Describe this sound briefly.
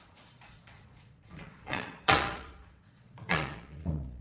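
A tarot deck being shuffled by hand: a run of quick, soft card flicks.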